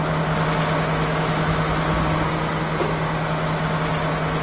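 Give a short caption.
Steady low machinery hum with one constant low tone, and a few faint light clicks.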